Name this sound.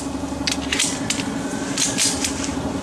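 pistol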